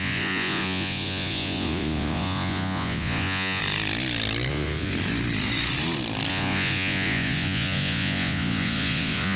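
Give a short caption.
Several motocross motorcycles racing on a dirt track, their engines revving up and down over and over as the riders accelerate, shift and pass close by.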